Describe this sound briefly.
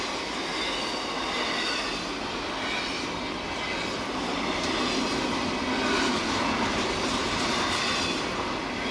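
Double-stack intermodal freight cars rolling steadily past, heard from inside a car: continuous rumble and clatter of steel wheels on rail, with some high wheel squeal.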